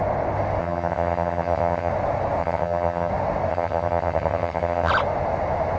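Steady outdoor background hum at a constant level, with one short chirp about five seconds in.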